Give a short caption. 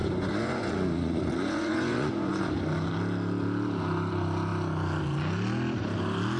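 A competition truck's engine revving hard and easing off over and over, its pitch swinging up and down repeatedly as it works through a tuff truck course.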